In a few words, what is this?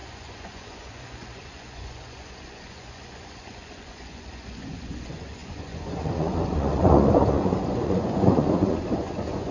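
thunder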